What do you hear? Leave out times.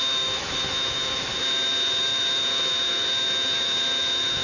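Electric pusher motor and propeller of a Bixler 3 RC plane whining, heard from the onboard camera.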